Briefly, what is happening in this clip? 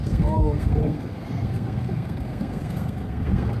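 Wind rumbling on the microphone over the noise of a small outboard fishing boat on open water.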